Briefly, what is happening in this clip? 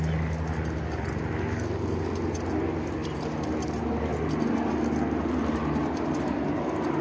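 Motor vehicle engines running steadily in a road work zone.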